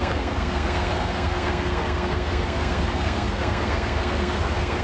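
Icebreaker under way: a steady low rumble of its engines with a constant hum, over the rush of wind and water past the bow.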